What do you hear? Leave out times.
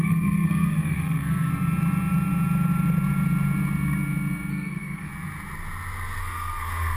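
Yanmar 370 hp V8 diesel pushing an XO 270 RS along at speed: a deep, steady engine note with a high whine over it and water rushing past the hull.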